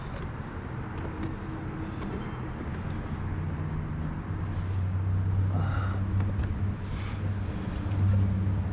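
Low, steady engine hum, growing louder toward the end, under light wind and water noise.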